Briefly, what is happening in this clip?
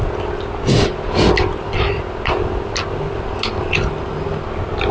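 Close-miked mouth noises of someone eating spicy instant noodles: scattered small lip smacks and mouth clicks.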